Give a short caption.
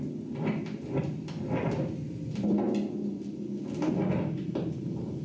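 Experimental turntable improvisation.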